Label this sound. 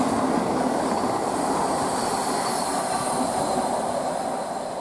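freight train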